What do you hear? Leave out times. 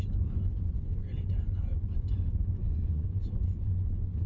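Car being driven, heard from inside the cabin: a steady, loud low rumble of engine and road noise.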